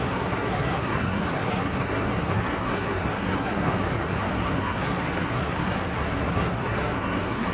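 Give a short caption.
Onboard audio of an FPV model plane in flight.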